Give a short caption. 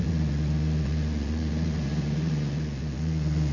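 Light aircraft's engine and propeller droning steadily in cruise, heard inside the cabin: a deep, constant hum with a few held tones that waver slightly now and then.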